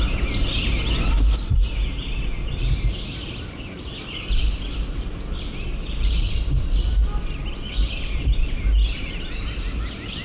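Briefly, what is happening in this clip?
Wild turkey calling.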